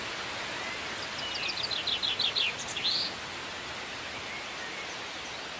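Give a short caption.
Steady outdoor ambience, an even breezy hiss.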